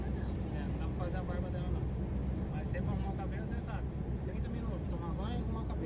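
Steady low drone of a car-transporter truck's engine and tyres heard inside the cab at motorway speed, with a voice talking over it in short stretches.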